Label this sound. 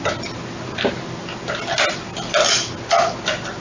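kitten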